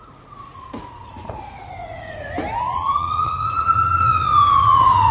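Ambulance siren wailing: a slow downward slide in pitch, then a quicker sweep up and another slow slide down, growing steadily louder as it approaches. A low engine rumble comes in underneath in the second half.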